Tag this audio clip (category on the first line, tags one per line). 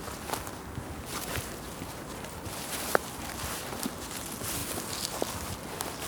Sound effects > Human sounds and actions
foot
footsteps
grass
leaves
park
steps
walk
walking